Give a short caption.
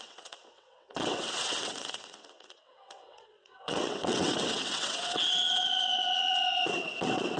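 A fireworks battery (multi-shot cake) firing in volleys: rapid bangs and crackling bursts, with shells whistling as they go up.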